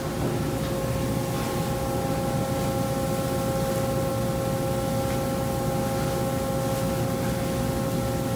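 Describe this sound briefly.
Steady hiss of burger patties sizzling on a hot gas charbroiler.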